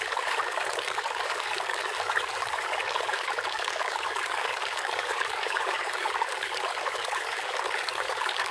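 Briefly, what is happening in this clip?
Flowing river water: a steady, unbroken rush and babble with little low rumble.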